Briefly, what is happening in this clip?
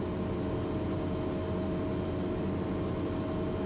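Detroit Diesel Series 50 four-cylinder diesel engine of a 1994 TMC RTS transit bus, heard from inside the bus, running loud and steady with no change in engine speed.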